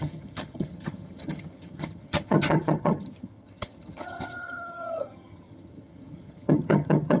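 Chickens: bursts of short sharp clucks, and about halfway a single held crow lasting about a second that drops in pitch at its end.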